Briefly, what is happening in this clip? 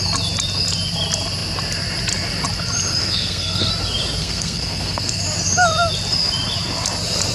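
Outdoor forest ambience: a steady high-pitched insect drone and a low hum, with scattered short chirping calls throughout.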